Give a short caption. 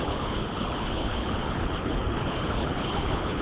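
Steady rush of airflow over the camera microphone on a Musger MG12a glider under aerotow.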